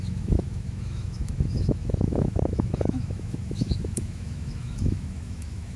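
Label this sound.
background noise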